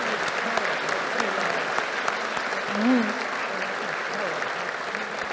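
Audience applauding, a steady clapping that eases slightly near the end, with a brief cheer or call about two and a half seconds in.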